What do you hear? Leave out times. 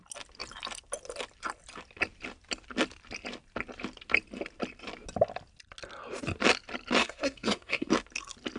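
Close-miked chewing of a mouthful of black-bean-sauce ramen noodles: wet, sticky mouth sounds and rapid small clicks, with a few brief pauses.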